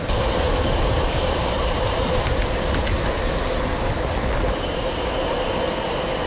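Heavy rain and riding noise from a gravel bike climbing in a downpour: a steady rushing noise with faint steady tones through it. A short, higher pitched tone sounds near the end.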